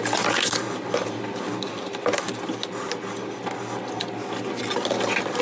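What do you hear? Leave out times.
Clear plastic cutting plates of a Sizzix Big Shot Plus die-cutting machine being handled, and die-cut paper feathers being pulled out: scattered light clicks, taps and paper rustles.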